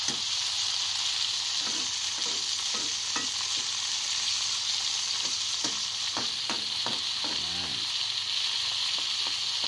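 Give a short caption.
Crickets frying in hot oil in a wok, a steady sizzle as they are cooked until crunchy, with intermittent clicks and scrapes of a metal spatula stirring them against the pan.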